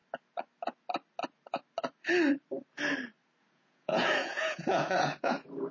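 A man laughing: a quick run of short, even laughs, about three or four a second, then a few longer laughs and a louder, breathier outburst about four seconds in. A low steady hum comes in near the end.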